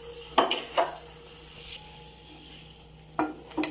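Wooden spatula stirring and scraping masala paste and onions around a nonstick frying pan, with a soft frying sizzle underneath. Four sharp knocks of the spatula against the pan, two near the start and two near the end.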